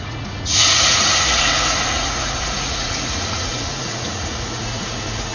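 Cold cream poured into a hot saucepan of melting toffees, sizzling and hissing as it hits the pan. The hiss starts suddenly about half a second in and slowly dies down.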